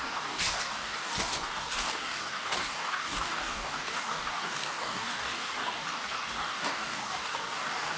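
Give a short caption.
Running water, a steady rushing like a small stream.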